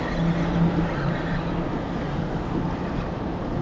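Wind noise on the microphone, with a steady low hum underneath.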